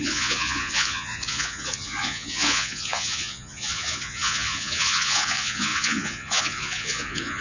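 Dry fallen leaves rustling and crackling as a macaque shifts in them and handles her newborn, in irregular small crinkles with one sharper crack about six and a half seconds in.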